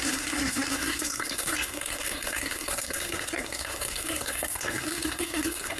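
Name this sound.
liquid pouring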